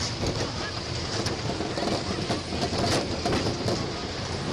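Tilt-a-Whirl amusement ride running, heard from inside one of its spinning cars: a steady, loud wash of machinery and rushing-air noise.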